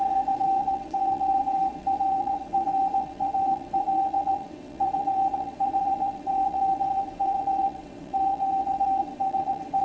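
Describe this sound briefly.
Morse code from ARRL station W1AW received on a shortwave radio: a single steady beep tone keyed on and off in dots and dashes over low radio noise. It is sending part of a DX bulletin, "425 DX News, DXNL, Contest Corral from QS…".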